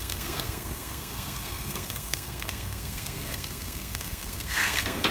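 Pizza rolls sizzling on a charcoal grill grate directly over hot mesquite charcoal: a steady hiss with fine crackles. A short, louder noise comes near the end.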